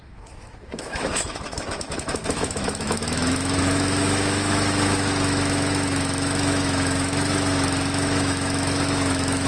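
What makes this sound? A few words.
lawn mower engine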